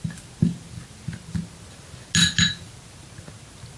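A plastic spoon stirring a thick powder paste in a small glass bowl, giving a few faint soft taps, then two sharp ringing clinks of glass on glass about a quarter second apart, a little past the middle, as a small glass oil bottle knocks against the bowl.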